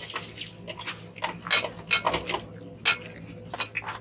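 Metal spoons clinking and scraping against plates as people eat, a scattered run of short clinks with a few sharper, louder ones in the middle.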